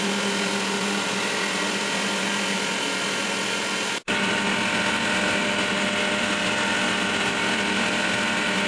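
A Makera Z1 desktop CNC spindle runs a 1/8-inch single-flute end mill through a wood block on a facing pass, a steady whine with several tones. A momentary break comes about four seconds in, and after it the sound is somewhat louder.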